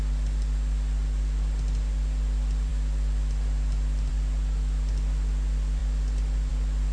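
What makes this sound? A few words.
electrical hum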